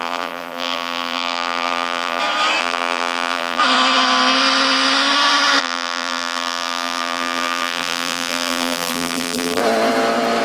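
Rally car engine held at high revs as the car approaches flat out, with a gear change about four seconds in. The engine note falls away near the end as the car comes past.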